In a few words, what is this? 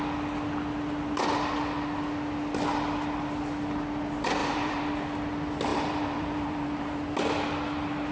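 tennis racket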